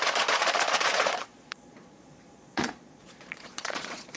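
MRE cappuccino drink pouch of foil-lined plastic crinkling rapidly as it is crumpled and squeezed in the hands, stopping about one and a half seconds in. A single sharp knock comes near three seconds, followed by softer, sparser crinkles.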